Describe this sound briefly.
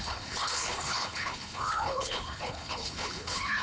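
Dogue de Bordeaux panting steadily with its tongue out.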